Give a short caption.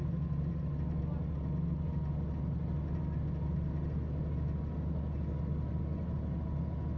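MAN compressed-natural-gas city bus engine heard from inside the bus, running at a steady low drone with a faint steady whine above it.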